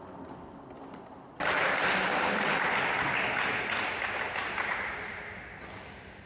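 A burst of applause and clapping that starts suddenly about a second in and fades away over the next several seconds.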